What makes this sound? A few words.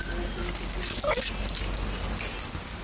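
pet animal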